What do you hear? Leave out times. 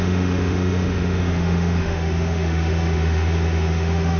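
Four-wheel-drive vehicle's engine running at low speed on a rough dirt track, a steady drone.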